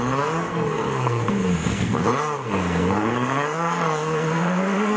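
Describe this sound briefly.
Rally car engines revving hard, the engine note climbing and falling again and again as the cars accelerate and change gear.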